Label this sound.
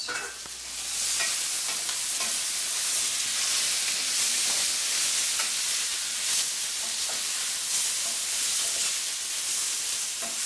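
frying food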